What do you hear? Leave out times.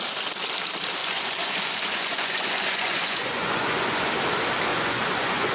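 Small waterfall running steadily: an even rush of falling water at a low flow, the stream still low before the rains.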